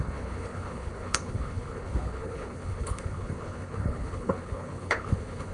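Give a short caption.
Pressure flaking the edge of an obsidian knife blade.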